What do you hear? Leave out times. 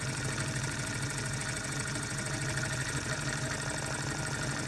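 KONTAX KS18 beta-type Stirling engine running steadily, its flywheel and displacer giving an even, fast mechanical whirr.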